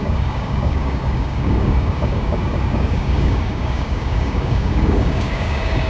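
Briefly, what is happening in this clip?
Tokyo Metro 05 series subway train running between stations, heard from inside the car. The permanent-magnet synchronous traction motors and their inverter give a steady whine over the rumble of wheels on rail.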